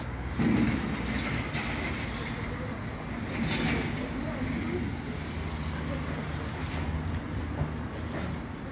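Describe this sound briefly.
Street traffic noise: a steady low rumble of passing vehicles.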